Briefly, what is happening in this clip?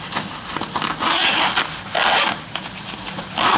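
Hand rustling and brushing over the nylon fabric and mesh pockets of an open toiletry bag, in a series of short swishes.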